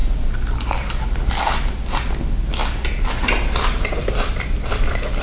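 Close-miked chewing of a mouthful of chicken Cobb salad, the crisp lettuce crunching in irregular snaps.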